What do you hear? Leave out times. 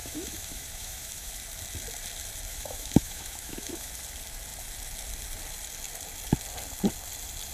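Underwater ambience.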